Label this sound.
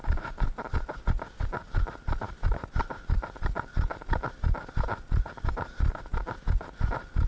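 footsteps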